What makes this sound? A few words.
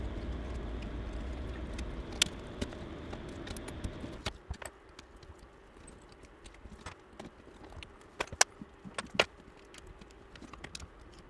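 tool handling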